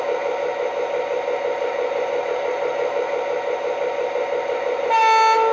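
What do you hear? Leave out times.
Model Irish A Class diesel locomotive's DCC sound decoder playing a diesel engine running steadily through the model's small onboard speaker.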